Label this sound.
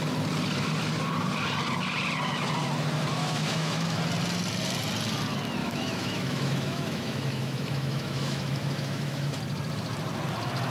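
race car engine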